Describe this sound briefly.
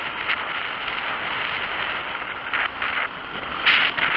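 Wind buffeting the microphone in uneven gusts while an adventure motorcycle rides a gravel dirt track, with the bike's engine faint beneath it.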